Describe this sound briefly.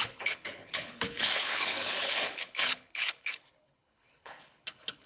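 Cordless impact tool hammering in several short bursts.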